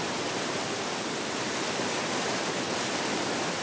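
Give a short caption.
River water rushing steadily.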